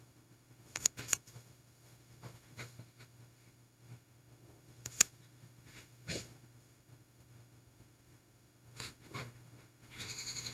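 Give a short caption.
Two dogs playing, a Rottweiler puppy and a larger black dog.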